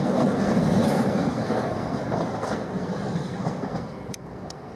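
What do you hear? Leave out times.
Class 319 electric multiple unit pulling out and passing close by, its wheels clicking over the rail joints over a dense running rumble.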